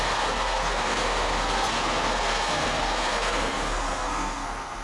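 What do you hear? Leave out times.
KiHa 261-1000 series diesel multiple unit passing through the station at speed.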